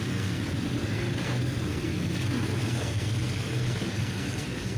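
Chicken frying in a wok, sizzling steadily as it is stirred with a metal ladle, over a steady low hum.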